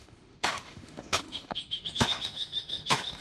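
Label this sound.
hoe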